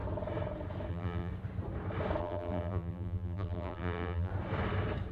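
Ship's engine running with a steady low hum while the vessel is under way, with a rushing noise that swells and fades over it.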